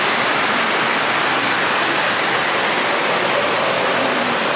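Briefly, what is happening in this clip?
Water cascading down the walls of a 9/11 Memorial pool: a steady rush of falling water.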